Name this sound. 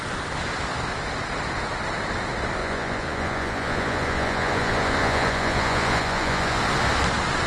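model rocket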